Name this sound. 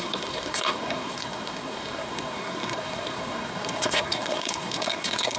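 metal hardware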